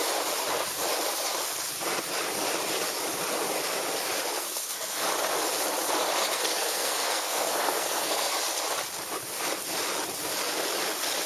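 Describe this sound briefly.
Snowboard base and edges scraping over hard-packed snow on a fast run.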